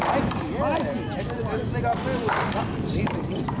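Paddleball rally: wooden paddles hitting a Big Blue rubber ball and the ball striking a concrete wall, a string of sharp knocks, with people talking in the background.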